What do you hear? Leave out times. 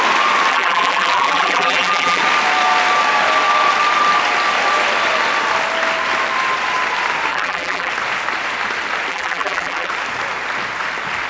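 Audience applauding in a large hall, starting suddenly and slowly dying away.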